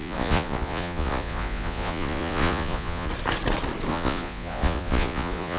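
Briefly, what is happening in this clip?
A mountain bike ridden on a dirt forest trail: tyre noise on dirt, wind on the microphone and the bike rattling, rising and falling in several swells.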